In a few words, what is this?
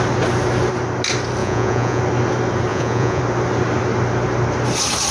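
water tap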